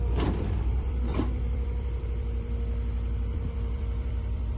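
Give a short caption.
The diesel engine of a John Deere 333D compact track loader running steadily.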